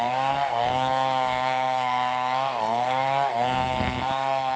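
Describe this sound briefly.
Two-stroke chainsaw cutting through a thick log.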